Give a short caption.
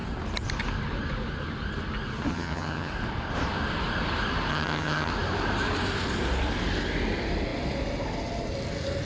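Road traffic on a rain-wet street: a steady rush of cars passing.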